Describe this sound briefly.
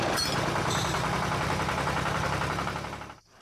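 Tractor diesel engine idling with a steady rhythmic chug.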